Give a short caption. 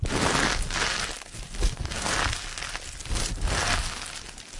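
Crunchy slime packed with clear plastic pieces and glitter being squeezed and kneaded by hand, crunching and crackling in uneven surges.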